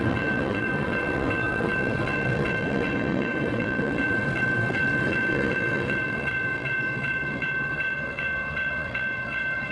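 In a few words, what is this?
crossing bell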